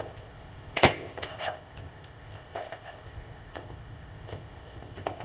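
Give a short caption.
Plastic interior trim panel of a Chevy SUV's liftgate being worked loose by hand: an irregular string of sharp snaps and clicks as its retaining clips pop and the plastic knocks.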